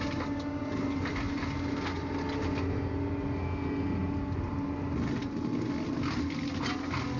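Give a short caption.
Prinoth M450s-1600 forestry mulcher on a compact track loader running at working speed, a steady machine drone, with repeated cracks and snaps as the drum grinds through brush and wood.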